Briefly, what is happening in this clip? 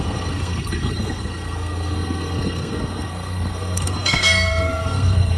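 Small motorcycle's engine running as it is ridden through city streets, a steady low drone mixed with wind and road noise.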